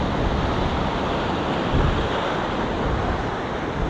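Ocean surf breaking and washing in over the rocks at the waterline, with a steady rush and a brief surge about halfway through.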